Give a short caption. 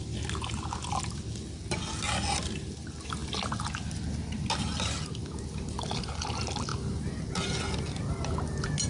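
A metal ladle stirring buttermilk soup in a metal pot, clinking and scraping against the pot, and ladling the soup up and pouring it back.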